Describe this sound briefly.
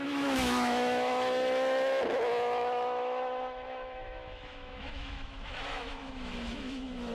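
Hill-climb racing cars driving hard up the course, engines revving high and dropping repeatedly through gear changes.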